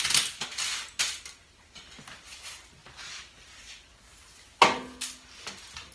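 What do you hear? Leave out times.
Eggshells poured from a plastic bowl onto a cookie sheet.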